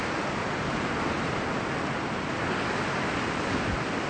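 Steady rush of breaking surf mixed with stiff offshore wind buffeting the camera's microphone.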